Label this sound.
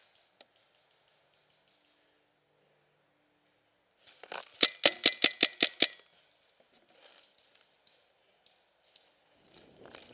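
paintball marker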